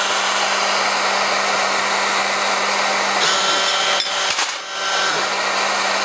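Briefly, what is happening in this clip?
Two Bullfinch pencil-flame gas torches hissing steadily on a Bench Source automatic brass-annealing machine, over a steady low hum from the machine.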